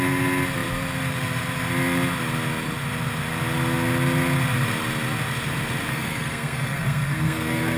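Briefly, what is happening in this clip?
Gio X33 140 cc pit bike's single-cylinder four-stroke engine accelerating hard through the gears.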